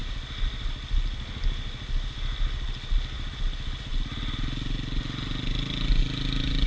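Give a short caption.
Dirt bike engine idling, a low steady rumble.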